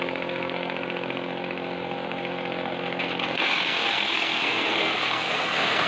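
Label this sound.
wood chipper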